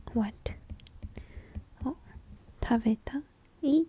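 A woman whispering a few short words close to the microphone, with light clicks of a stylus tapping on a tablet's glass screen between them.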